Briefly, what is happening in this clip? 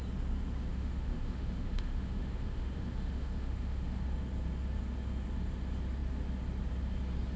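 Steady low rumble of a car driving: tyre and engine noise at an even cruising speed.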